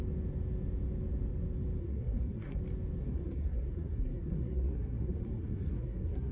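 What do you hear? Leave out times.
Cabin noise of an Airbus A320neo taxiing after landing, heard from a window seat over the wing: a steady low rumble with a constant hum.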